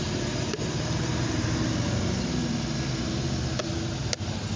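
Steady low rumble of a vehicle engine idling close by, over general street noise, with a couple of sharp clicks near the end.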